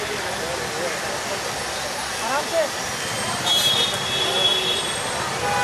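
Indistinct chatter of a crowd of people over a steady background rumble of road traffic.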